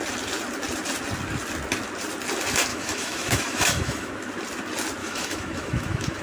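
Clear plastic bag crinkling as small ceiling-fan parts are handled inside it, with a few sharp clicks of the parts knocking together about two and a half and three and a half seconds in.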